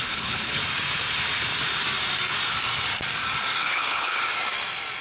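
HO scale Norfolk Southern model train running at full speed on its track: the locomotive's small electric motor whines and the wheels rattle on the rails as it passes close by, then fades away near the end. One sharp click sounds about two and a half seconds in.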